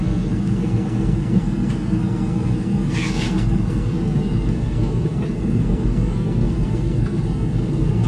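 Electric motor of a 6-inch Covington combination lapidary cabbing machine running steadily, spinning its diamond grinding wheels, with a short hiss about three seconds in.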